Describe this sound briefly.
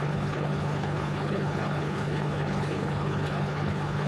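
A steady low hum with a faint hiss, unchanging throughout, like a running appliance or fan.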